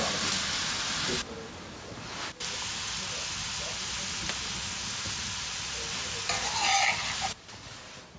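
Diced red peppers and onion sizzling in a steel frying pan, the sizzle cutting out briefly twice. Near the end there is a short clink as a glass lid is set on the pan.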